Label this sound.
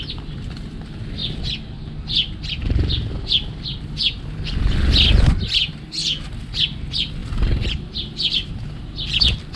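sparrow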